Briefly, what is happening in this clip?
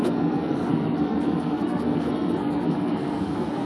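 Car engine and road noise heard from inside a moving car.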